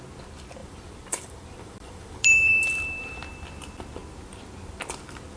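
Close-up chewing of a soft steamed corn bun, with a few small mouth clicks. About two seconds in, a single high ding sounds and fades away over about a second.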